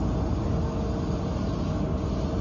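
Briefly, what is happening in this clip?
Steady hum and rumble of a Yokohama Municipal Subway Green Line 10000 series train standing at a station, heard inside its cab.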